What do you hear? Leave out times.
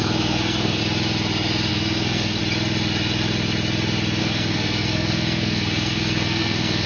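Simplicity riding lawn tractor's engine running steadily under load as it pulls a weighted disc harrow through soil.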